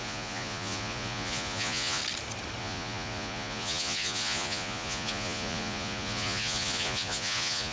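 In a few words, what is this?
dog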